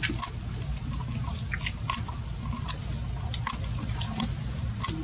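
A baby macaque biting and chewing a dry leaf, with about five sharp, crisp crackles as the brittle leaf breaks in its mouth, spread a second or so apart.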